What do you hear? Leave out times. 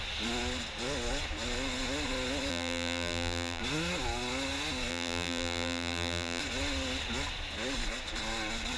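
2016 Beta 300 RR Race Edition two-stroke single-cylinder enduro motorcycle under load on a rocky hill climb, its engine note rising and falling constantly with the throttle.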